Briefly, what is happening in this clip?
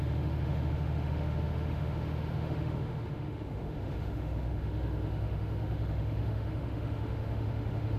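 Semi truck's diesel engine heard from inside the cab, pulling steadily as the truck accelerates up to highway speed.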